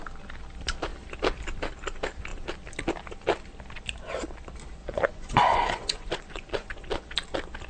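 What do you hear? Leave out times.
Close-miked eating sounds of someone chewing a mouthful of seafood and monkfish stew: a run of short, wet mouth clicks and smacks.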